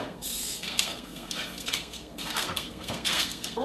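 Cooking-oil spray can hissing in several short bursts onto parchment in metal cake pans.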